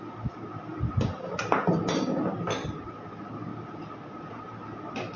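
Kitchen utensils and containers knocking and clinking as they are handled: a cluster of sharp knocks about one and a half seconds in and two more near the end, over a steady hum.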